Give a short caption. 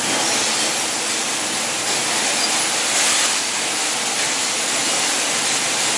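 Electric arc welding on a steel gate: a steady crackling hiss, with a few short louder flares.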